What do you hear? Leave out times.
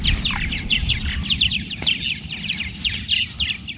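Small birds chirping in a fast, continuous run of short down-slurred notes, over a low rumble.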